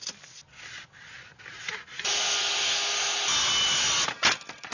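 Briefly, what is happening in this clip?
Corded circular saw cutting wooden trim boards.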